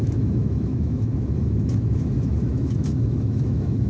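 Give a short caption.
Steady cabin drone of an ATR 72-200 turboprop airliner in flight, its propellers and engines giving a deep constant hum.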